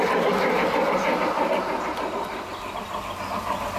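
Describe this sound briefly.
Gauge 1 Märklin model steam locomotive (Prussian G8 / BR 55) running with a goods train on garden track: a steady, fast-rhythmed mechanical running noise from the motor drive and wheels on the rails.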